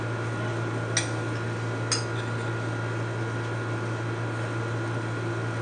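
Steady low electrical hum with a faint hiss, and a few faint clicks about one and two seconds in.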